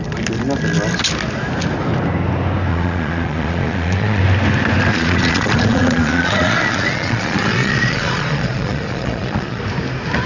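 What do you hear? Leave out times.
Electric skateboard rolling over concrete sidewalk and asphalt, its wheels giving a steady rolling noise with several sharp knocks as they drop over cracks and the curb edge.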